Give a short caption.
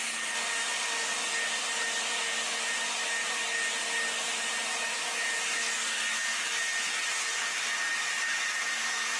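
Corded electric leaf blower running steadily with a high whine.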